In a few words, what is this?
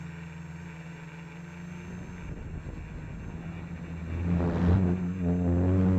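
quadcopter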